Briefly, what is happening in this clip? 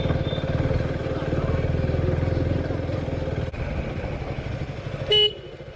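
Motorcycle engine running while riding.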